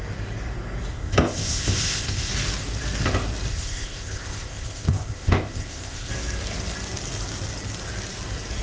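Pancake sizzling on a hot flat pan: a hiss starts suddenly about a second in, as the pancake is flipped, and keeps on steadily. A spatula scrapes or taps against the pan three times.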